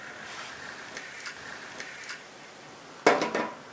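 Small plastic Cubelets robot blocks clacking against each other as they are handled and picked up off a table: a few faint taps, then a short, loud clatter about three seconds in.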